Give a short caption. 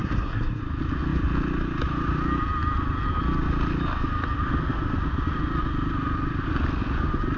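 Honda CRF450R dirt bike's single-cylinder four-stroke engine running while riding through snow.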